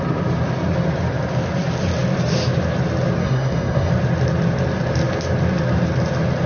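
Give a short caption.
Egg paratha frying on a flat iron griddle, with a light sizzle over a steady hum. A metal spatula scrapes and clicks against the griddle a few times as it lifts the paratha.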